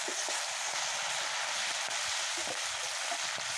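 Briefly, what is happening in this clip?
Turmeric-coated fish pieces being fried in hot oil in a kadai.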